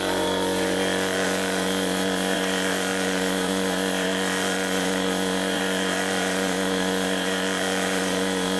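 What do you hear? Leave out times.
Air compressor running steadily to feed a spray gun spraying finish onto a wooden tabletop.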